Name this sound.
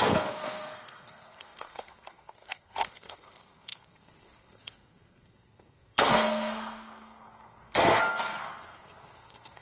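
gunshots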